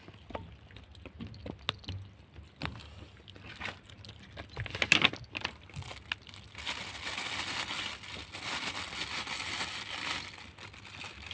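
Cats and kittens eating off a paper sheet on the floor: scattered small clicks and crackles of chewing and of the paper moving under paws and heads, louder around five seconds in. A few seconds later the paper starts crinkling and rustling more steadily for about four seconds.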